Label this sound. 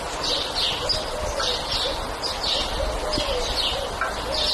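bird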